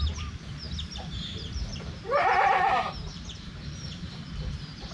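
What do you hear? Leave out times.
Free-range village chickens clucking, with many high short chirps throughout and scattered knocks.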